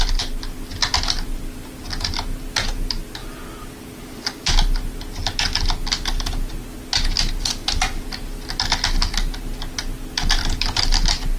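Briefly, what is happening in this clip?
Typing on a computer keyboard: bursts of rapid keystrokes separated by short pauses, over a steady low hum.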